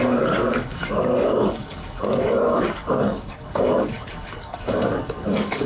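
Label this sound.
dog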